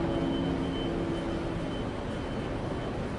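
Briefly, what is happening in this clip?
Railway station ambience: a steady rumble of trains and station noise.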